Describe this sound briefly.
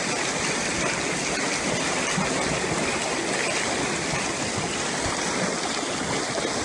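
Steady, even hiss of seawater washing below a seawall, with no separate waves standing out.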